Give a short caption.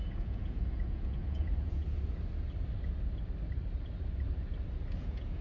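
Steady low rumble of a car being driven through a flooded street, heard from inside the cabin, with other traffic around it. Brief faint high tones come through a few times.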